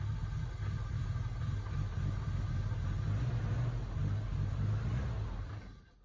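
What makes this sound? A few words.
car engine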